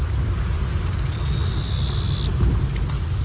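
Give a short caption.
Night-time insect chorus: several insects trilling steadily at a high pitch, overlapping, over a low steady rumble.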